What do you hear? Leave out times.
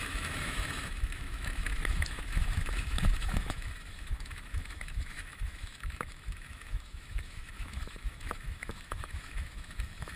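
Rigid 29er mountain bike rolling over a gravel road: tyre crunch and frame rattle with wind buffeting the microphone.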